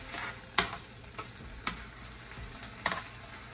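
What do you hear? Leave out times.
Shrimp frying in melting butter in a frying pan, a steady sizzle, broken by irregular sharp clicks of metal tongs as the shrimp are turned.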